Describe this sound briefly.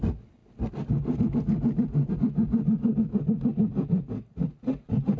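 Baby raccoons giving a loud, fast-pulsing growl or churr.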